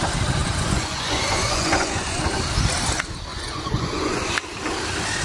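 Electric RC cars' brushless motors whining as they are driven hard up a sand dune. Near the end one motor revs up and back down.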